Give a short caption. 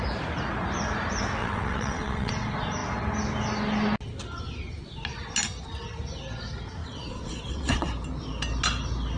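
Fish and banana flower sizzling in a steel pot while metal tongs stir and turn them.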